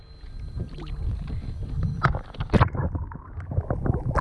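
Handling noise aboard a fishing kayak: scattered knocks and clatter over a steady low rumble.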